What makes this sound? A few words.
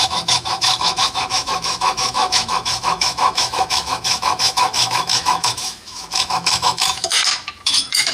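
drill press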